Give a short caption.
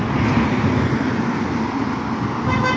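Road traffic passing, including a Scania N270UD OmniCity double-decker bus driving by and pulling away.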